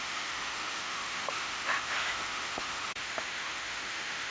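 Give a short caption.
A large knife cutting raw beef into chunks on a cutting board.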